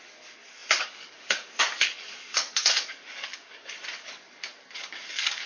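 Cardboard box of parchment paper being handled and opened: a string of sharp, irregular cardboard clicks and scrapes, with a denser rustle near the end.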